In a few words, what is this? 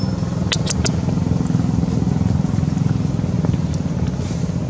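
engine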